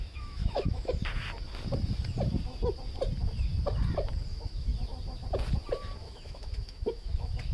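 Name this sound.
rooster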